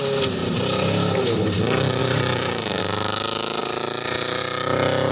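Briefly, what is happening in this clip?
Rally car engines revving hard on a gravel stage, the pitch climbing and dropping again and again with each gear change.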